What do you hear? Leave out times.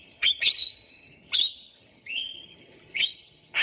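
Javan myna (jalak kebo) calling loudly: bursts of short notes mixed with sharp clicks, coming in quick clusters over and over.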